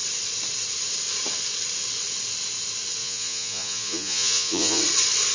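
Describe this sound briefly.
Grated coconut, chickpeas and dried red chillies sizzling in hot oil in a steel pan, with a steady hiss; the coconut has just gone in to be sautéed. A spatula stirs and scrapes the pan.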